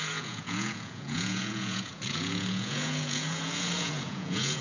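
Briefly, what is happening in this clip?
Mega truck's engine running hard at steady revs.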